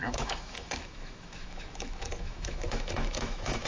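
Small metal parts of a hand-crank wax extruder clicking and tapping as the die disc and end cap are handled and fitted onto the barrel: irregular light clicks, more frequent in the second half.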